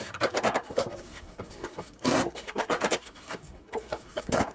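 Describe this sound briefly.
Luxury vinyl planks being laid and knocked into place over foam underlayment: irregular clusters of taps, knocks and clicks.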